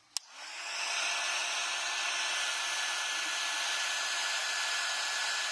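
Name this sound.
heat gun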